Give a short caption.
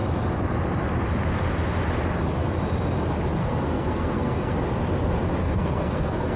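Steady low rumble of a ship's engine, with wind on the microphone and the wash of water.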